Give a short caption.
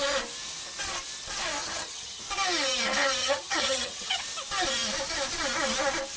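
Angle grinder with a thin cutting disc cutting through the sheet steel of a van door, with a harsh cutting hiss throughout. The motor's whine dips and recovers as the disc is pressed into the metal and eased off.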